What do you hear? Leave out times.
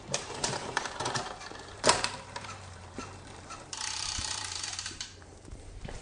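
Bicycle drivetrain worked by hand: chain and crank clicking and rattling as the chain is moved onto the large chainring.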